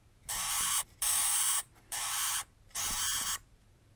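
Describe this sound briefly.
Deer mouse sounds.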